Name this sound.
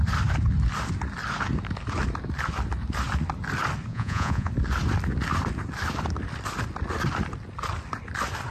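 footsteps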